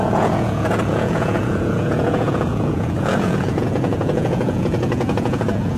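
Modified underbone motorcycle engines running loudly close by, a fast rapid exhaust pulse that never lets up.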